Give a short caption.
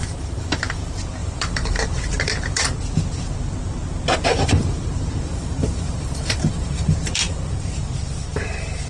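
Scattered light clicks and scrapes of parts and tools being handled on a wooden workbench.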